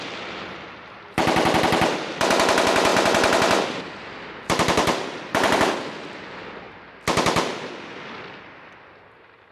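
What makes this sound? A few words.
machine gun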